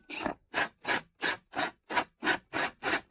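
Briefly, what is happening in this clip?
Hole saw in a cordless drill cutting into a chipboard panel.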